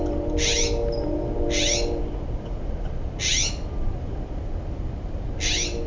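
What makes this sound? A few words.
scrub jay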